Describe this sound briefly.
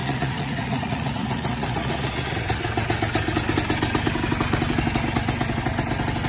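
Suzuki Satria two-stroke motorcycle engine running.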